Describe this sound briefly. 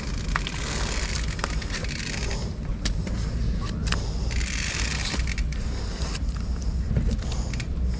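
Mountain bike with its tyres packed with sticky clay mud being walked: scraping and crunching from the clogged wheel, with scattered clicks and a steady low rumble. The mud packed around the tyre keeps the wheel from rolling.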